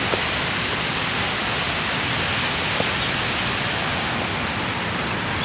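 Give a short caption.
Steady rushing outdoor background noise.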